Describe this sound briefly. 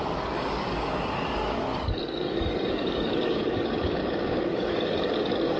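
Scale RC truck sound modules playing diesel lorry engine noise, with a reversing beeper, over the steady din of a busy show hall.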